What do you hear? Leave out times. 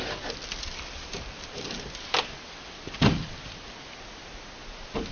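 Canoe hull knocking and scraping as it is hand-lifted and rolled onto its side.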